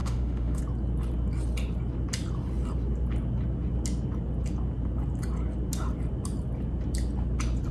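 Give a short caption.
Close-up chewing and wet mouth clicks of a person eating beef bulgogi and noodles with chopsticks, over a steady low hum.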